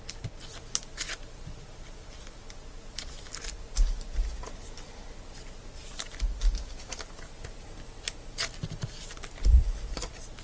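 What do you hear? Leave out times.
Trading cards being handled and sorted by hand: cards flicked, slid and set down, giving scattered sharp clicks and snaps, with a few dull thumps.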